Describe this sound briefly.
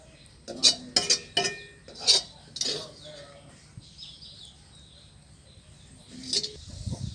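Steady high-pitched insect chirring.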